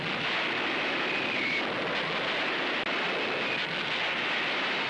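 A steady, dense rushing noise, like wind or a roar, with faint high whistling tones drifting over it.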